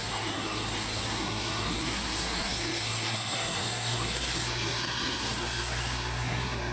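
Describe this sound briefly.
Medium tour bus's diesel engine running under load as it climbs a steep hill.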